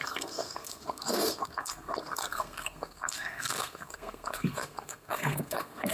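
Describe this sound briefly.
Close-miked chewing and wet mouth sounds of a person eating big handfuls of rice and curry.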